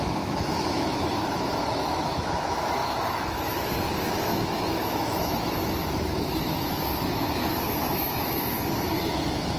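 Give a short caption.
Long freight train passing close by behind an electric locomotive, its loaded timber wagons and sliding-wall vans rumbling over the rails.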